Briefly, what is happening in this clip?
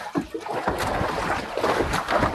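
Sea water splashing and sloshing around a small fishing boat, with scattered sharp knocks and clatters.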